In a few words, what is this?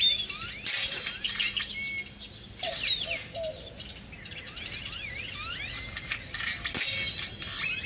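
sword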